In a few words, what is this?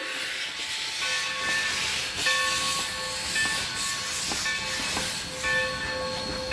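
steam locomotive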